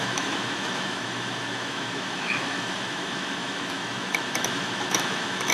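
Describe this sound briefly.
Runs of small, rapid clicks from a computer mouse scroll wheel as a file list is scrolled, over a steady hiss and a thin high whine.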